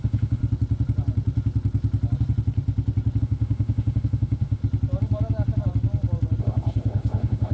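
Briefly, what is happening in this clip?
Small commuter motorcycle idling with a steady, rapid, even pulse.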